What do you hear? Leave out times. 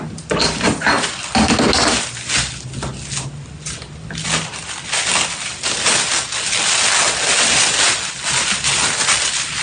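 Thin sewing-pattern tissue rustling and crinkling as pattern pieces are shifted, laid over one another and folded by hand.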